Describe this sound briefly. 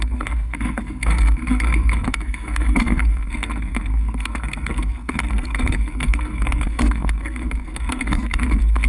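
Wind buffeting the microphone of a camera mounted on a hang glider, a rumble that surges and eases with the gusts.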